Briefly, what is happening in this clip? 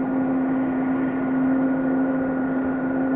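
Boeing 777-200 twin-engine airliner taxiing with its engines at idle.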